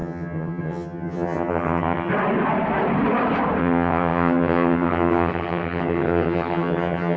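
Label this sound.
jet engine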